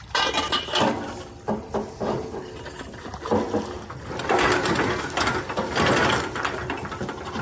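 Steel pipe used as a pry-bar against a boat lift's metal frame, grinding and scraping metal on metal in repeated irregular bursts as the lift is levered forward.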